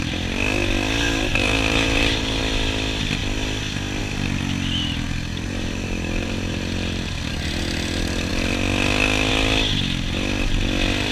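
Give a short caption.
Dirt bike engine running while riding, its revs rising and falling several times as the rider accelerates and eases off.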